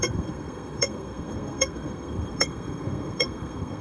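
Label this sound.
pedestrian signal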